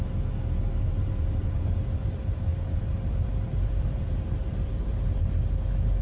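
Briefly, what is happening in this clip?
Steady low rumble of a car driving at highway speed, heard from inside the cabin: tyre, road and engine noise, with a faint steady tone running through it.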